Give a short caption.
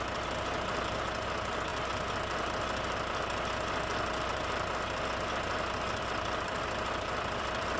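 Volvo FH12 truck's six-cylinder diesel idling steadily.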